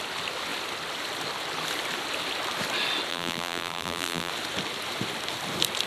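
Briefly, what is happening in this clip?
River rushing steadily over a gravel bed, an even continuous flow.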